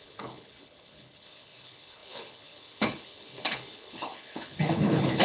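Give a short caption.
Kitchenware being handled at the counter: scattered light knocks and clatter.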